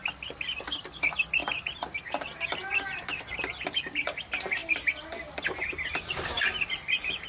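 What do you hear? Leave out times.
A brood of chicks peeping continuously in quick, high cheeps.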